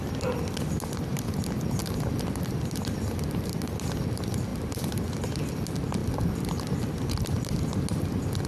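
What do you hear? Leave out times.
Wood campfire burning, with irregular sharp pops and crackles over a steady low rumble.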